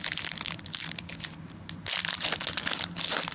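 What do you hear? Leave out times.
Foil wrapper of a 2013 Momentum football trading-card pack being torn open and crumpled by hand.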